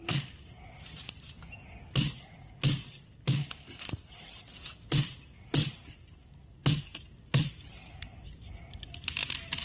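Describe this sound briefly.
A machete chopping into the trunk of a young eucalyptus tree: about a dozen sharp, separate blows spaced irregularly, each a crack of the blade biting into wood.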